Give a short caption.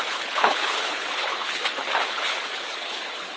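Shallow, clear river running over cobbles and stones, heard close to the water as a steady, even rush.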